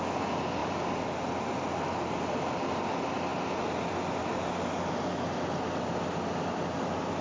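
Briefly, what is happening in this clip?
Light aircraft's engine and propeller droning steadily, heard from inside the passenger cabin: a low hum and its overtones under a constant rushing noise.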